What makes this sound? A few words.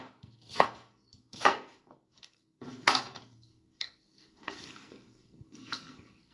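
stirring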